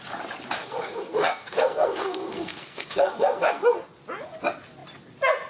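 Dogs barking and yelping in short, repeated calls, over scuffing footsteps on dry leaves.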